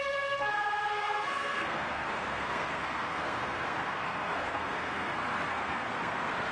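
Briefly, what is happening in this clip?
Steady traffic noise from a multi-lane city motorway.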